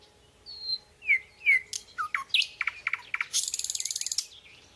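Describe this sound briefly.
Small birds chirping.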